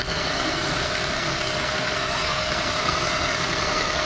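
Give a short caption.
Diesel engine of a Scania aerial-ladder fire truck running steadily at idle.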